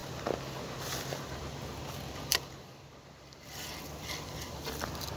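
A steady low hum, with a few sharp clicks and knocks of the phone being handled; the loudest click comes a little before halfway.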